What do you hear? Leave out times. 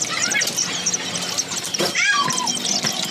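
Chicks peeping over and over in short high notes.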